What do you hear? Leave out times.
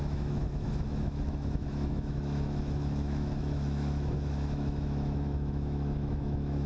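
Outboard motor of a small fishing boat running steadily at cruising speed, with water rushing along the hull.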